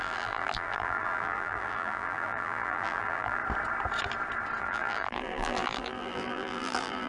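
Amateur radio receiver audio: a steady hiss cut off above the voice range, with several faint steady whistles in it. A few sharp clicks are scattered through it, bunched in the second half.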